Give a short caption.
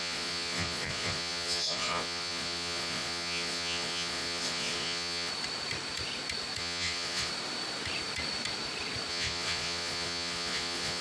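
Light metallic taps of a knife blade and a small hammer striking a thin wire on a wooden stump, irregular.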